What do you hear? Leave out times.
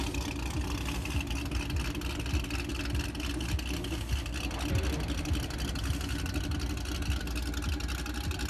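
A cammed LS7 V8 in a C6 Corvette Z06 is revved high, its pitch wavering, as the rear tires smoke in a burnout.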